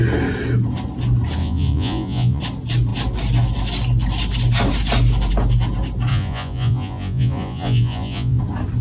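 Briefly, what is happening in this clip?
Watercolour brush scrubbing and dabbing on rough watercolour paper and working paint in the palette: a run of short, faint, dry scratchy strokes.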